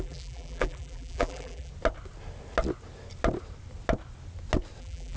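Wooden mallet driving a wooden reference stake into the ground: about ten steady, evenly spaced blows, a little under two a second.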